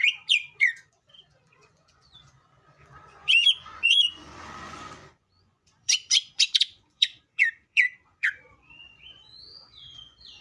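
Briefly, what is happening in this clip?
Caged male green leafbird (cucak ijo) singing hard in repeated bursts: rapid chattering trills and quick falling whistled phrases, with short pauses between them and a couple of harsh hissing notes.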